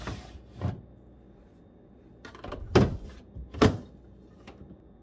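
Plastic refrigerator rail basket sliding along its rails under a shelf, scraping as it is pushed in and pulled out, with several sharp plastic knocks as it stops; the two loudest knocks come about two and a half and three and a half seconds in.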